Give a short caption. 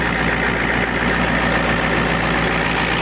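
1990 Ford F-250's 7.3-litre IDI naturally aspirated diesel V8 idling steadily, heard close up in the engine bay while it warms up after a cold start.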